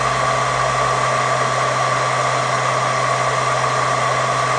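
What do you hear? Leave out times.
Spektrum S2200 G2 smart charger's cooling fan running during the charger's self-test. It spins up with a rising whine, runs steadily with a whooshing hum.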